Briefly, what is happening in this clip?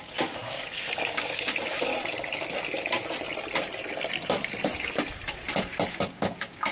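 Cooking over an open wood fire: sharp crackles and clicks over a soft hiss, with a ladle stirring in a pot on the fire.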